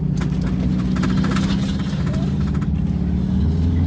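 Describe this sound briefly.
Bluebird Wanderlodge motorhome on the move, heard from inside the cab: its engine running steadily under a scatter of light rattles and clicks from loose fittings in the coach.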